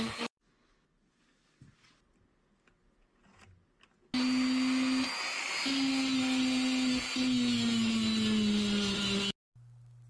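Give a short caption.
A Dremel rotary tool with a small wire wheel runs at high speed against a soldered brass-and-copper lens holder, wire-brushing it clean.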